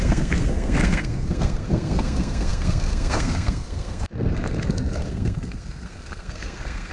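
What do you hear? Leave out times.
Mountain bike ridden along a dirt forest trail: wind buffeting the microphone over the rumble of the tyres on the dirt and the rattle of the bike.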